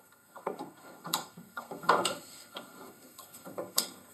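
Metal parts of a circular saw blade sharpener being handled by hand: scattered clicks, knocks and scrapes as the blade-mount hub is turned and shifted on its steel plate, with two sharp metal taps near the end.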